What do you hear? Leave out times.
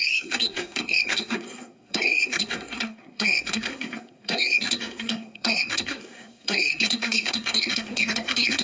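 1950 Farmall Cub's starter cranking its four-cylinder engine in about ten bursts with short pauses, the engine turning over fast but not firing because the ignition switch is still off. Each burst carries a steady starter whine and a repeating high squeak.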